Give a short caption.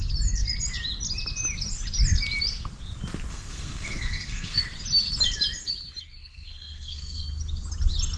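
Many birds chirping and singing over a low steady rumble.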